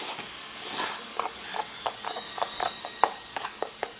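A person slurping sauce yakisoba noodles, then chewing with a quick run of short wet mouth clicks.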